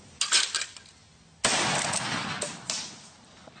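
A long gun fires a single shot about one and a half seconds in: a sudden loud report that stays loud for about a second before dying away. A few sharp clicks come before the shot.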